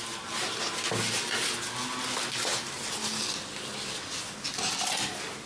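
Hands handling plastic plant pots and a plastic planter box while repotting petunias: scattered light taps, clicks and rustles, with a louder knock about four and a half seconds in.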